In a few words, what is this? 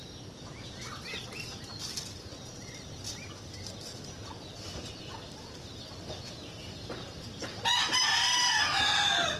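bird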